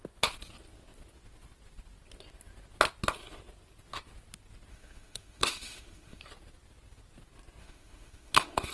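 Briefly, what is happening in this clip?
A metal spoon scraping and tapping inside a clear plastic tub as chunky sambal with petai beans is poured and scraped out onto fried fish.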